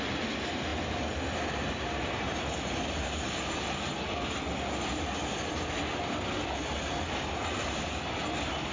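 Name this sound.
freight train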